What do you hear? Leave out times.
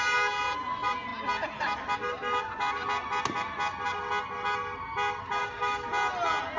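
Several car horns honking at once in long, steady blasts and shorter toots as cars drive slowly past.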